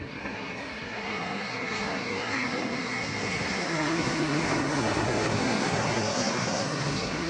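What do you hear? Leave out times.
Twin-engine jet airliner on landing approach passing low overhead.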